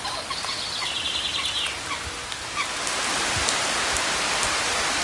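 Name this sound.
rain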